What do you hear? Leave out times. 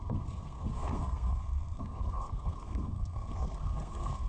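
Small sailing dinghy under way: wind buffeting the microphone in a steady low rumble, with water splashing and gurgling along the hull and a couple of sharp knocks.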